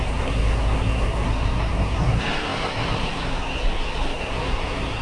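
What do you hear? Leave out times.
Outdoor street ambience.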